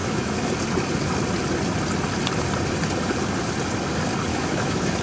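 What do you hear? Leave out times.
Steady rushing noise of flowing water, like a nearby stream.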